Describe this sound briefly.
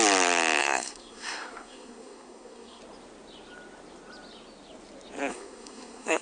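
Great bustard calling: a few sharp single notes.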